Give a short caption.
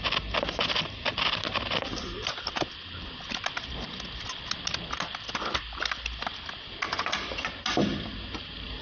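Metal clinks and taps of nuts and cable lugs being handled on a hybrid inverter's high-voltage terminals.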